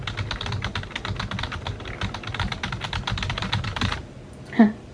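Rapid typing on a computer keyboard, a fast run of key clicks that stops about four seconds in. Shortly after, a brief sound falling in pitch.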